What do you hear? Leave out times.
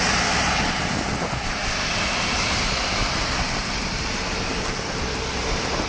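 Vehicle engines running on the move, with wind buffeting the microphone.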